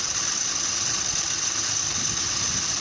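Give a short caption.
Steady mechanical hum with a constant high-pitched whine over it, running unchanged.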